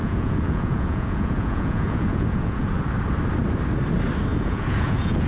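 Steady rush of wind and road noise from a car driving along, with wind buffeting the microphone.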